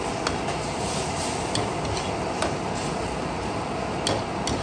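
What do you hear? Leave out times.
Metal ladle stirring, scraping and clinking against an aluminium wok as beef tongue in sauce sizzles and bubbles over a gas flame. Sharp clinks of the ladle on the pan come irregularly throughout.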